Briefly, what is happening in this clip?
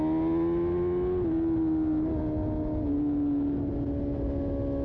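Sport motorcycle engine heard onboard at speed, its note rising and falling slowly several times as the throttle is opened and eased. There are a few sudden small steps in pitch, and a low rush of wind runs underneath.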